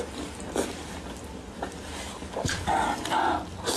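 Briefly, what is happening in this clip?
A person slurping soupy rice noodles.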